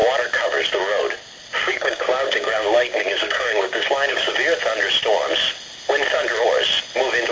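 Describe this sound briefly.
A voice reading a broadcast over a weather radio's small speaker. It sounds thin, with a light hiss, and runs on with short pauses.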